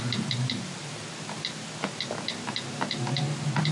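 iPad on-screen keyboard key clicks as a name is typed: faint short ticks, a quick run of about five at the start, a pause of about a second, then about eight more at an uneven pace.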